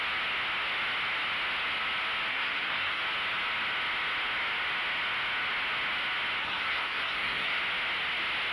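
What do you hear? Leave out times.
RC model airplane's motor and propeller running in flight, heard from the onboard camera as a steady hiss of wind and prop wash with a whining drone over it.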